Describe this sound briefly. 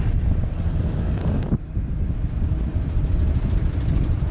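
Wind buffeting a bicycle-mounted action camera's microphone while riding, over the steady noise of road traffic and tyres on wet tarmac.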